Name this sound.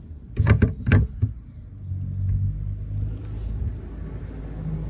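crimping pliers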